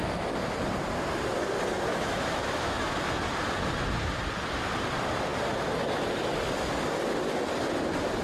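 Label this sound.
ocean surf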